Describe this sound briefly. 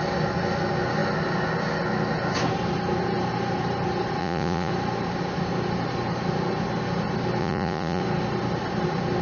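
Metal lathe running steadily with a workpiece spinning in the chuck.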